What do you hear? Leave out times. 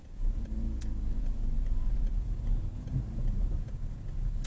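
Car engine and road noise heard inside the cabin.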